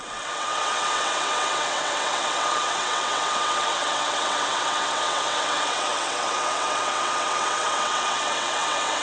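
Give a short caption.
Handheld router with a template-following pattern bit cutting through a mahogany tabletop, the motor running with a steady high whine over the noise of the cut.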